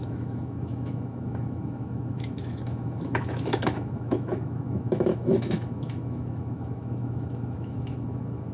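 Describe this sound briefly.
Small metal parts being handled: a PCIe card's steel mounting bracket and its tiny screws clicking and tapping.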